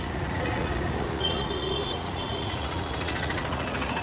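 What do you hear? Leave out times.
Steady rumble of a scooter ride through city traffic, engine, tyre and wind noise together, with several short high horn beeps from the surrounding traffic.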